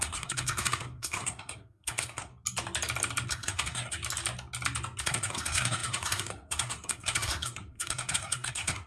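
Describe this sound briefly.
Typing on a computer keyboard.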